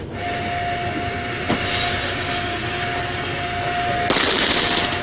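A steady mechanical whine, then two pistol shots about a second apart near the end, fired at a moving target.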